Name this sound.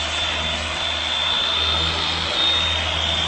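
angle grinder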